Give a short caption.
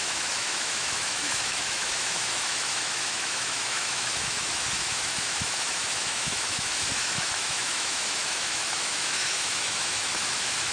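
Steady outdoor hiss with a flickering low rumble.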